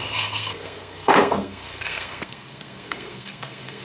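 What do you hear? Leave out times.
Wood rubbing and scraping as a glued leg tenon is worked into its hole in the stool seat.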